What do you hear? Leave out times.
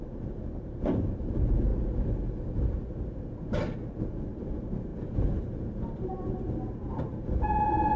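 JR Central 313 series electric train at the platform, its equipment giving a steady low hum.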